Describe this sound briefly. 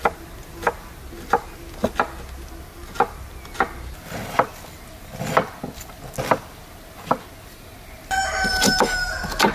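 Kitchen knife and cleaver chopping onions and lamb meat on a wooden cutting board.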